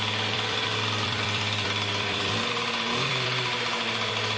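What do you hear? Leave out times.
Freshly rebuilt Makita EK8100 two-stroke demolition saw idling.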